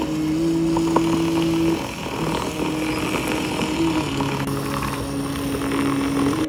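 Handheld battery milk frother whirring as it whisks a drink in a glass. Its steady hum steps up and down in pitch several times, over a light hiss.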